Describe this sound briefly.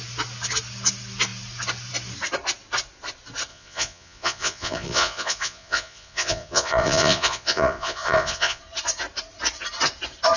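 Metal spoon scraping and clicking against a metal pan as thick curry sauce is spooned out into an enamelled cast-iron skillet.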